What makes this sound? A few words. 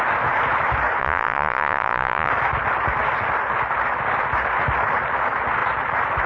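audience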